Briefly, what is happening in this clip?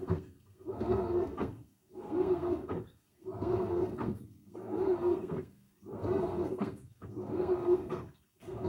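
Samsung washing machine in its wash cycle.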